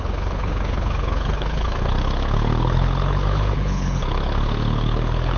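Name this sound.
diesel engine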